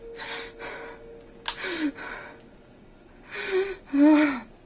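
A woman gasping with short, sharp breaths, then letting out two short moans near the end, the second the loudest.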